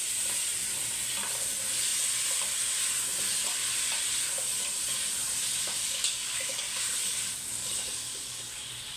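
Chopped potatoes, carrots and tomatoes sizzling in hot oil in a stainless steel pot as they are stirred with a wooden spoon, with a few light knocks of the spoon against the pot. The sizzle eases a little near the end.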